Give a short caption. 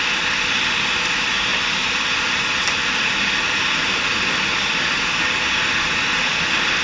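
Steady machine-like hiss and hum from something running in the background, even in level throughout.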